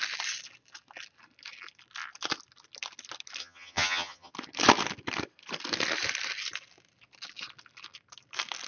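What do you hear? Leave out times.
Plastic wrapping and foil card-pack wrappers of a box of baseball cards being torn open and crinkled by hand, in irregular bursts with sharp crackles.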